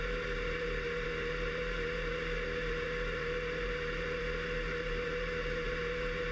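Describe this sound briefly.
Fairchild J44 turbojet running steadily at idle, with a steady whine over a broad rushing hiss. Heard from inside a waterproof camera case on the engine's stand, so the roar is muffled and vibration from the engine shaft and gears comes through the frame.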